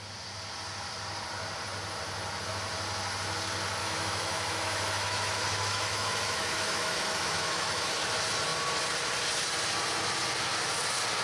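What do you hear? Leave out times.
Loaded coal train passing, led by a GE ET44AC and an EMD SD70M-2 diesel-electric locomotive.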